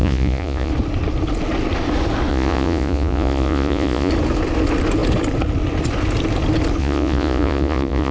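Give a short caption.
Mountain bike descending a rocky trail: steady rush of wind on the camera's microphone and tyre rumble.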